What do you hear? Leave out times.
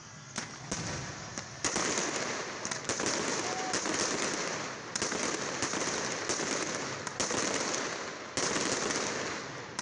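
Aerial fireworks display close overhead.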